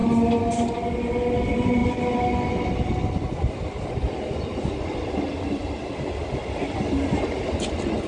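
Passenger train coaches rolling past at close range, the wheels rumbling and clattering on the rails. A steady humming tone over the first couple of seconds fades away.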